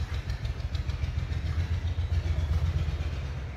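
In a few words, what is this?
rumble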